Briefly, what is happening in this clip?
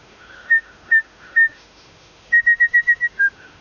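A person whistling a tune of short clear notes in duet with a wild bird: two whistled phrases, each ending in a run of notes sliding downward.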